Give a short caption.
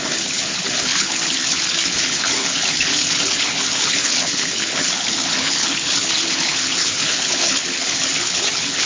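Cold water running from a kitchen tap in a steady stream onto cooked elbow macaroni in a plastic colander, splashing through into a stainless steel sink.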